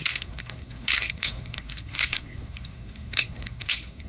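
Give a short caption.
Plastic Rubik's cube being turned by hand.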